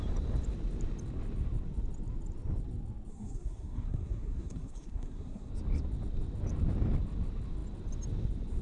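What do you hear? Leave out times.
Wind buffeting the microphone of a camera on a tandem paraglider in flight: a steady low rumble of rushing air.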